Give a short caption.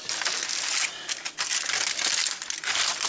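Aluminium foil being crinkled and crumpled.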